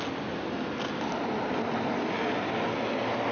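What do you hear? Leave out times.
Loud, steady road traffic rushing past, with a few faint clicks.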